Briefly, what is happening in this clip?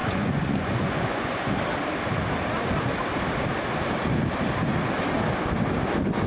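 Ocean surf breaking on a beach, a steady rushing noise, with wind gusting on the microphone.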